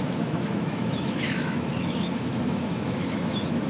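Steady low rush of wind and water over open harbour water. A few faint, high, squeaky chirps come and go over it.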